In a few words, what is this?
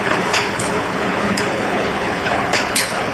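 wire forming machine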